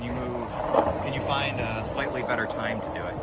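A person talking over a steady low rumble of skateboard wheels rolling on asphalt.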